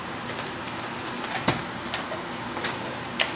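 A few light, sharp clicks and taps from handling a small nail-product bottle and its brush, the clearest about one and a half seconds in and again near the end, over steady room hiss.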